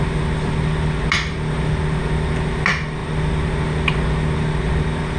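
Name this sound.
potato masher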